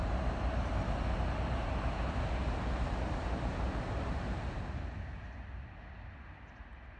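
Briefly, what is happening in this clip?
A Shinkansen bullet train running over a long steel truss bridge.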